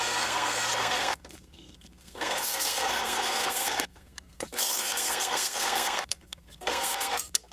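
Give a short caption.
Mini lathe turning aluminium: a steady cutting noise over the motor hum as a carbide tool cuts a bevel on the spinning part.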